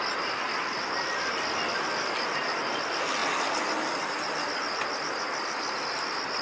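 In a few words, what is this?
insects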